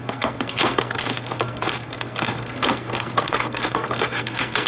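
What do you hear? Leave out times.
Scissors snipping through a hard plastic clamshell blister pack.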